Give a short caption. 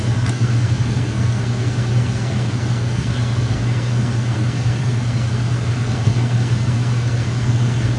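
Steady hum of a range-hood fan over a low sizzle of oxtail cooking in a metal pan, with a few sharp clicks as a wooden spoon strikes the pan while the meat is tossed.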